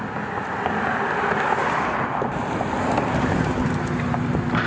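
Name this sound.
car engine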